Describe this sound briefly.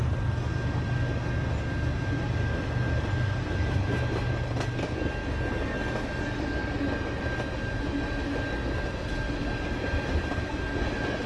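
A train passing close by, with the steady loud rumble of wheels on the rails throughout.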